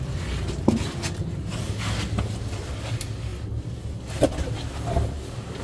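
Footsteps and scuffs on a cave floor with camera-handling noise: a low rumble under a few scattered sharp knocks, the loudest about a second in.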